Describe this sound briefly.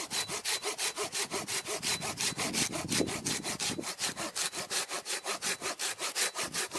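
Small folding camping saw cutting through a log by hand, in fast, even back-and-forth strokes.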